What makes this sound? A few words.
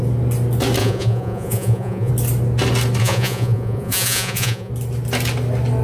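handling noise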